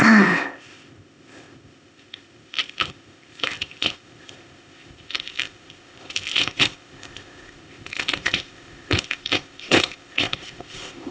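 Slime worked close to the microphone for an ASMR-style 'satisfying' sound: scattered crackly pops and clicks, coming in small clusters every second or so, with a short falling squeak just after the start.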